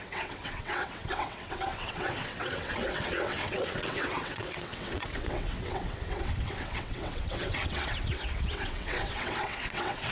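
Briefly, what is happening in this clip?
Dog panting in quick, irregular short breaths during rough play.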